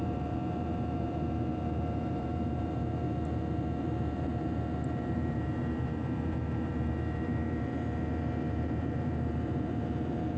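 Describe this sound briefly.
Jet airliner cabin noise while climbing out after takeoff: a steady engine drone and rush of air, with several steady engine tones running through it.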